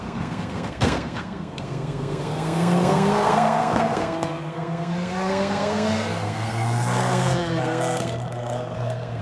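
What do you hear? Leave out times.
Car engines accelerating hard past one after another, each engine note climbing and dropping through gear changes. A few sharp cracks cut through.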